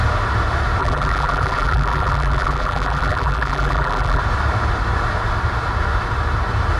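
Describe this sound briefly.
Motorcycle riding along the road, its engine running steadily under a heavy low rumble of wind on the bike-mounted camera's microphone.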